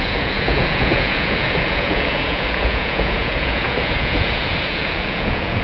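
Steady railway station ambience: a low rumble of distant trains under wind noise on the microphone.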